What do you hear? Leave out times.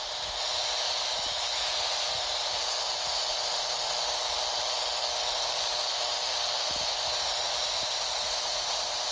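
Static hissing steadily from a Uniden handheld CB radio's speaker with the squelch open between transmissions.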